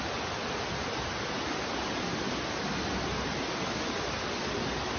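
Muddy floodwater rushing through a street, a steady, even rushing noise that swells slightly toward the end.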